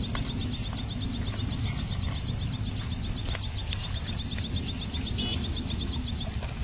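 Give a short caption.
Steady low rumble of wind on the microphone in open country.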